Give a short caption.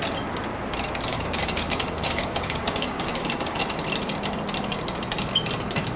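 Hand tap being turned back through the threads of a freshly installed spark-plug insert in a Harley-Davidson Shovelhead cylinder head, chasing the threads clean.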